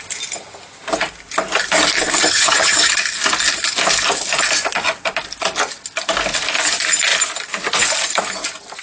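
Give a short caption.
Keys jangling and rattling as a door is locked.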